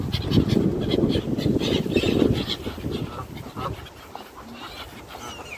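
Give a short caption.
A flock of waterbirds calling at the water's edge: gulls squawking and ducks quacking, a jumble of short overlapping calls.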